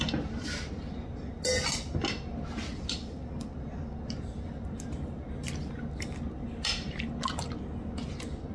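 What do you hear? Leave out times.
Hands mixing dry flour in a ceramic bowl: soft rustling and scraping with scattered small clicks.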